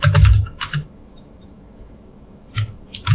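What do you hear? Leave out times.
Typing on a computer keyboard.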